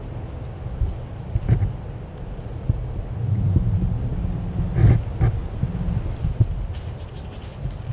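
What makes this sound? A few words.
microphone rumble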